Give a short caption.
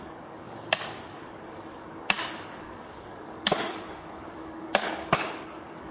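A hammer driving felling wedges into the back cut of a large tree.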